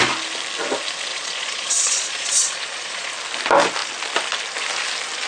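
Dry rice poured from a glass into a multicooker bowl, landing on a layer of onion and carrot, with a steady sizzle from the bowl where the pork has been frying. There is a high hiss from the grains about two seconds in, and a sharp knock just before four seconds in.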